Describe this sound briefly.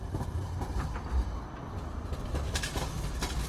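Articulated low-floor tram passing slowly with a steady rumble.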